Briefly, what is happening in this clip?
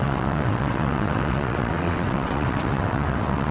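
Outdoor ambience.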